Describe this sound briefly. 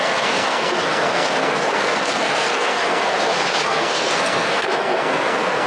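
CAT 326F and Hitachi excavators working a pile of demolition rubble: a steady clatter and scrape of broken concrete and debris under the bucket and grab.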